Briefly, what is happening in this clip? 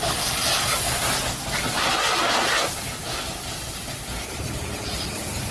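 A pressure washer jet hissing as it sprays water over a truck's chassis, wheels and tipper body, over a steady low motor hum.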